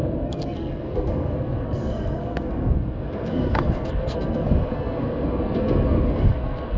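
Steady low rumble of road traffic crossing the highway bridge overhead, with a few light clicks.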